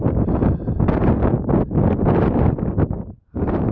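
Strong wind buffeting the camera microphone in loud, uneven gusts, dropping out briefly near the end.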